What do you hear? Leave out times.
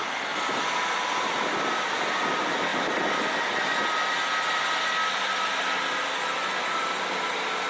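GWR Class 158 diesel multiple unit running past, its underfloor diesel engines and wheels on the rails growing steadily louder as it nears.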